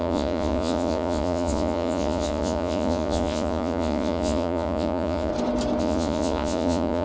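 Wooden craft stick stirring resin in a paper cup, making a run of light, irregular clicks and scrapes against the cup over a steady hum.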